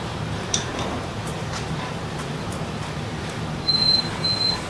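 Gymboss interval timer giving two short, high beeps, one right after the other, marking the end of the 10-second rest and the start of the next 30-second work interval.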